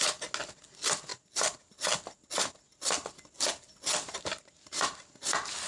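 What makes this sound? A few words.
knife chopping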